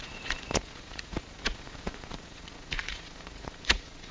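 A handful of short, sharp clicks and knocks, about five of them, spaced irregularly over a faint steady hiss. The sharpest comes just under a second in.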